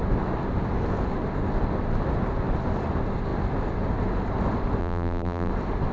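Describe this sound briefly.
Steady rumble of wind buffeting the microphone of a motorcycle-mounted camera at road speed, with the motorcycle's running and road noise beneath.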